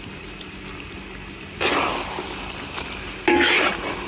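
Metal spatula stirring chicken in thick soy-sauce gravy in a large steel wok, over a faint steady sizzle. It scrapes the pan about two seconds in and clanks against the wok more loudly near the end.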